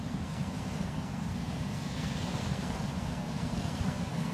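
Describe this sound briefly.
Wind rumbling steadily on the microphone, a low, even noise.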